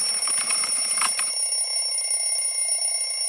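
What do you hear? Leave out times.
Wood fire crackling and popping.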